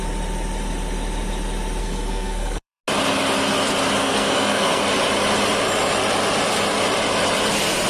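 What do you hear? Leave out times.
Duomatic track tamping machine running: a loud, steady diesel engine and machinery noise.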